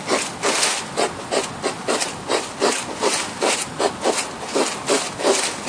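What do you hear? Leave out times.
European hedgehogs grunting.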